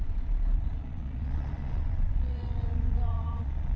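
Steady low rumble of a semi truck's diesel engine and road noise, heard from inside the cab while driving slowly.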